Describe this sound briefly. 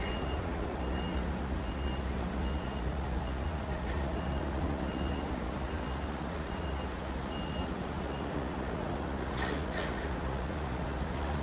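Boeing 737-800's twin CFM56-7B turbofan engines at takeoff thrust: a loud, steady jet roar as the airliner rolls and lifts off, easing a little as it climbs away.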